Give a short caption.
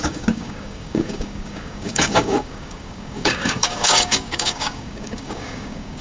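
Scattered light clicks, taps and rustles as the parts of a disassembled mini inverter welding machine are handled by hand: its plastic front panel, circuit board and metal casing knocking and shifting against each other.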